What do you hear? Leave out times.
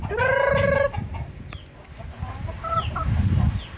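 Free-ranging village chickens calling.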